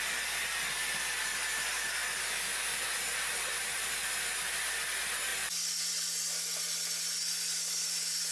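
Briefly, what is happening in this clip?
Dyson Airwrap's pre-styling dryer attachment blowing on its highest heat and air setting.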